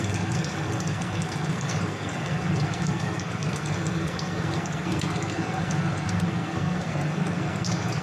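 Whole spices (bay leaves, dried red chillies and cumin seeds) sizzling in hot oil in a steel kadai: a steady sizzle with a few sharp pops, over a low steady hum.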